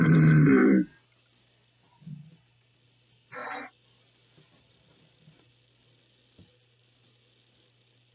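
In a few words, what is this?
human voice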